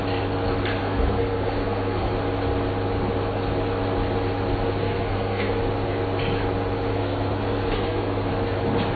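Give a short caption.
Steady electrical hum with background hiss, and a couple of faint clicks early on.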